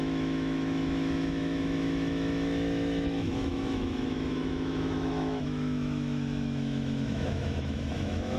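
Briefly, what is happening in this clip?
2016 Yamaha R1's crossplane inline-four engine with a cat-delete exhaust, heard onboard at track pace: the engine note climbs and falls repeatedly with throttle and gear changes.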